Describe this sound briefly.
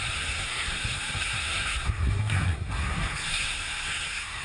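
Wind rushing over the camera's microphone during a descent under an open parachute, a steady rush with gusty low rumbles.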